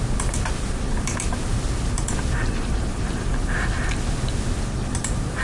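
Sparse, sharp clicks of a computer mouse, several in quick pairs, over a faint steady hiss.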